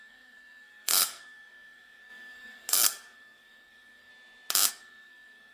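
MIG welder stitch-welding a butt joint in thin sheet steel: three short welds about two seconds apart, each a brief burst of arc noise.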